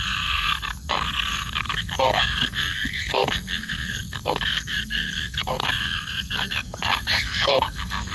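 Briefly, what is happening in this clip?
Steady chorus of animal calls.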